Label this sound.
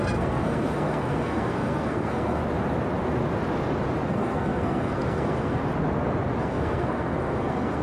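goose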